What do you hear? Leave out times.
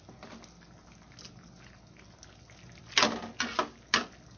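A utensil stirring a pot of pork and vegetable soup, clinking and scraping against the pot in several bursts of quick knocks, over the steady bubbling of the simmering broth.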